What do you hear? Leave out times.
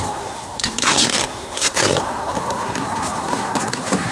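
Irregular clicks, scrapes and rustles, a few sharp ones louder, over a faint steady hum.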